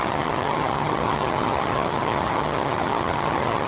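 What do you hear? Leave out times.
Mountain waterfall cascading over rock into pools: a loud, steady rush of falling water. Its tone changes abruptly a few times.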